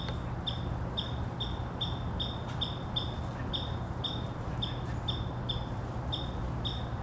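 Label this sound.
bird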